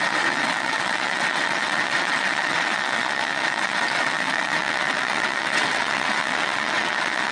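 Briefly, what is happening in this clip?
Heavy diesel engine running steadily at idle, with a steady high whine over the engine noise.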